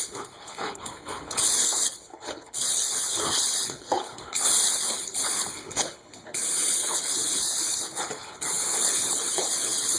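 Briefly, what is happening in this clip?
Garden hose spraying a jet of water onto concrete.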